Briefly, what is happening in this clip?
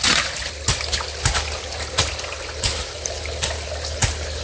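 A hoe blade chopping and scraping into wet, muddy soil in irregular strikes.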